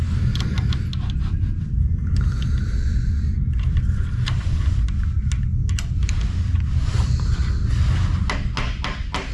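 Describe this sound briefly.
Screwdriver turning a gib adjusting screw into a lathe cross slide.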